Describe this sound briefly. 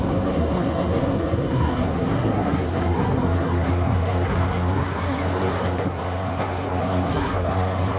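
Inside the cabin of an ElDorado National EZ Rider II BRT bus with an ISE gasoline-electric series-hybrid drive: the electric drive whines over a steady low hum.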